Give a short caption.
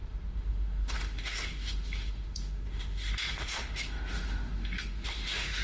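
Pages of a small paper photo booklet being turned and handled: soft paper rustles and flicks, several times, with pauses between.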